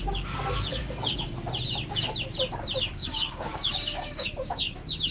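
Chickens: chicks peeping rapidly and continuously in many overlapping high, falling peeps, with a hen clucking from about half a second in.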